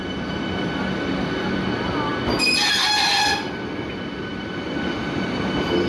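Vande Bharat Express electric multiple unit running past along the platform: a steady rumble of coaches and wheels on the rails under a thin high steady whine. A loud hiss rises for about a second, two and a half seconds in.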